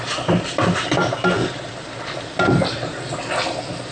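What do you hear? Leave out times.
A spoon stirring chicken and onions in a skillet, scraping and knocking against the pan several times.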